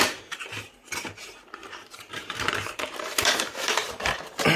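Action-figure box packaging being handled and opened: irregular rustling, scraping and sharp clicks of plastic and cardboard, with a louder crackle about three and a half seconds in.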